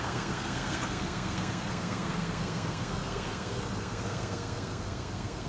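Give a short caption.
Idling vehicle engines, among them a diesel semi truck, running steadily with a low hum and road noise; the mix shifts abruptly a few times.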